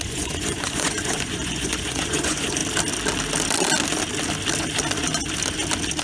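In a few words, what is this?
rubber winder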